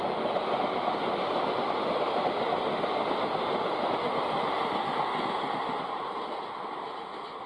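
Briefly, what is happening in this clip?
Express train running through a station at speed.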